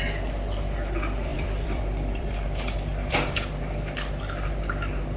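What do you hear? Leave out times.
Metal fork clinking against a ceramic plate while salad is picked up and eaten.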